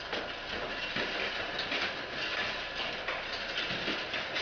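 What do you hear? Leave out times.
Automatic insulin syringe assembly machine running: a continuous clatter of small clicks and knocks from its moving parts.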